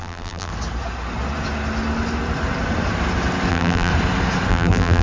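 Pickup truck driving slowly on a rough dirt road, heard from inside the cab: a steady low rumble of engine and tyres that grows a little louder, then cuts off suddenly near the end.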